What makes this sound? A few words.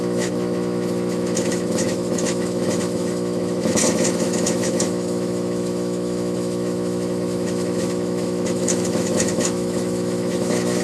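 fluorescent lamp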